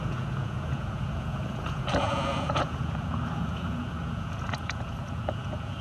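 Steady low rumble of wind on the microphone outdoors, with one short pitched call or cry lasting under a second about one and a half seconds in, and a few faint clicks.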